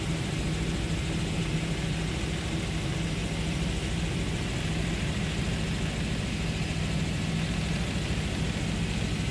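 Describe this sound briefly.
A helicopter's engine and rotor heard from inside the cabin in flight: a steady drone with a low hum.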